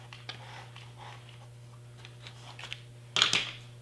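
Glitter cardstock rustling and crackling with light clicks as it is lifted and handled over a hot glue gun, then a louder, brief swish about three and a half seconds in as the sheet is laid down flat.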